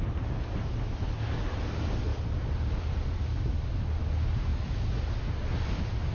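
Wind buffeting the microphone on the open flybridge of a Princess F70 motor yacht running on the plane at about 25 knots, over rushing water from the hull and a steady low rumble.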